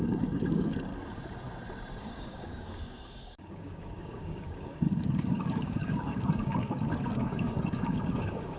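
Scuba regulator exhaust bubbles recorded underwater: a long bubbling exhalation at the start, then quieter breathing, then another long bubbling exhalation from about five seconds in.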